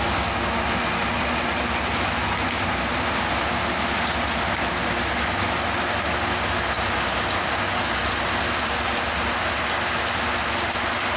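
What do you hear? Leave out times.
Steady rain pattering, with the low rumble of a bi-level commuter train fading as it pulls away.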